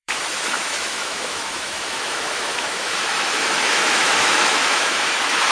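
Small waves washing up onto a sandy beach: a steady rush of surf that starts abruptly just after the beginning and swells a little about four seconds in.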